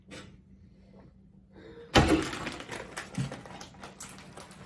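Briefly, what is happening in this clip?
Thin clear plastic bag crinkling and rustling as it is pulled and handled.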